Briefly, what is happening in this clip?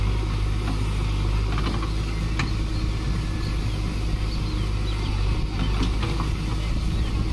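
JCB 3DX backhoe loader's diesel engine running steadily with a deep hum as the backhoe arm works through roadside brush.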